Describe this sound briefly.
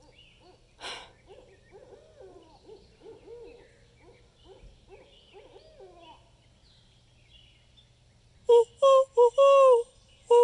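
Barred owl hooting.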